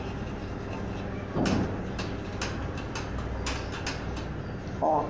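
African grey parrot in its wire cage: a series of sharp, irregular clicks and knocks, with one short pitched call about five seconds in.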